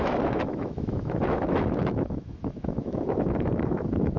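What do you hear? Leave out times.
Wind buffeting the microphone in uneven gusts over a Kubota HST tractor running as it clears deep snow.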